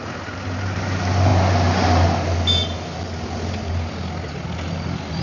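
A box truck's engine running as it drives slowly through a low railway underpass, getting louder for a couple of seconds and then easing off. A single short high-pitched beep cuts in about halfway.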